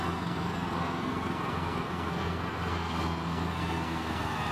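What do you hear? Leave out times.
Engine of a Craftsman riding lawn mower running steadily as it drives across the lawn, its pitch wavering slightly.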